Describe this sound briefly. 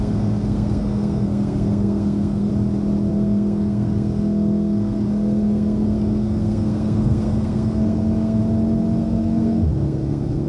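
2014 VW Golf VII R's turbocharged 2.0-litre four-cylinder engine heard from inside the cabin, pulling hard with its note slowly climbing.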